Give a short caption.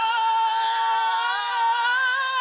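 Girls' voices.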